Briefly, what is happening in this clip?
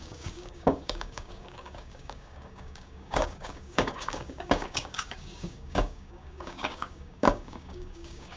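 Sports trading card packs and wrappers being opened and the cards handled: irregular rustling and tearing with many short, sharp clicks.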